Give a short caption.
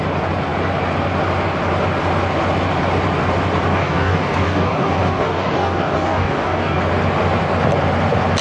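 Semi-truck diesel engine idling steadily close by.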